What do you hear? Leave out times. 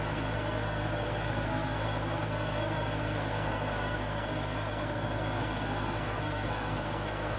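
A tractor-loader-backhoe's engine running steadily, heard close up from the machine itself.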